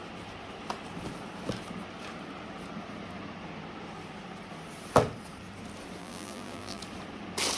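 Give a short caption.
Hands handling a cardboard shoe box and unfolding tissue paper: a few sharp knocks and taps with bursts of paper rustling, over a steady low background hum.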